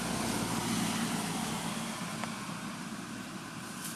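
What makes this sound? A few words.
vehicle engine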